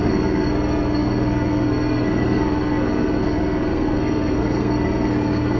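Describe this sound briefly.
Haier HLC1700AXS washer/dryer combo in its final spin with an unbalanced load: the drum motor runs with a steady whine and hum made of several fixed tones, holding one pitch and never ramping up.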